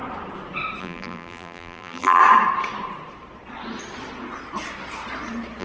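Dogs at play, with one loud bark about two seconds in among softer dog sounds.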